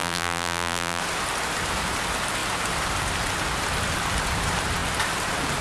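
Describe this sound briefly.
Steady rain falling, an even hiss dotted with faint drips.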